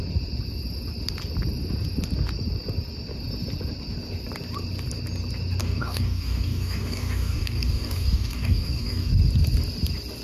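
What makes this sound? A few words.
cricket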